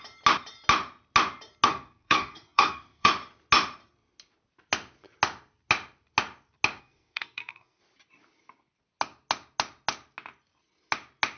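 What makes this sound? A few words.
hammer on anvil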